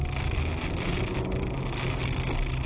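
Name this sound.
car interior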